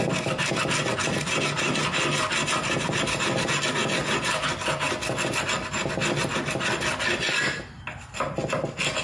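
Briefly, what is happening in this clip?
Quick repeated scraping of old silicone sealer and gunk off the metal mating face of a water pump housing with a sharpened putty-knife scraper.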